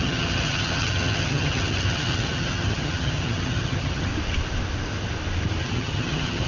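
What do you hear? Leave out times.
Steady rush and splash of water along a sailboat's hull as it heels and drives through choppy water under sail, with wind on the microphone.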